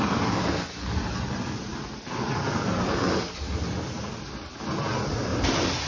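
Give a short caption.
Carpet-cleaning extraction wand spraying and sucking water from the carpet through its vacuum hose: a steady rushing hiss that swells and dips with each stroke.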